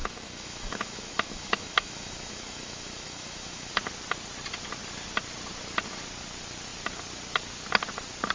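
Irregular light clicks and taps, scattered unevenly and clustered near the middle and toward the end, over a steady hiss.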